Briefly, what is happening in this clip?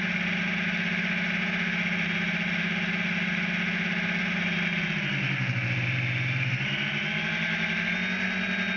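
Quadcopter drone's electric motors and propellers whining steadily, heard close up from the drone's own camera.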